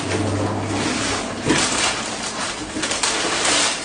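Crumpled kraft packing paper rustling and crinkling irregularly as it is handled inside a cardboard shipping box.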